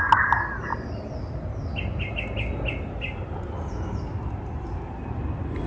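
Thick-billed green pigeon singing: a wavering, warbling whistle that stops about a second in, followed a second later by a brief run of short, higher notes.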